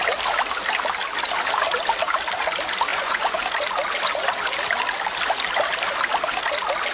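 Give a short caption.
Shallow stream water trickling steadily over pebbles.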